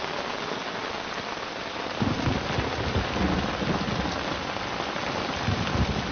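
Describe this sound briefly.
Heavy rain pouring down on a corrugated roof and running off its edge, a dense steady hiss.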